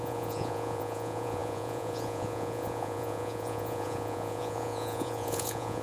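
Steady hum of an electric fan, with a few faint high chirps and a short click near the end.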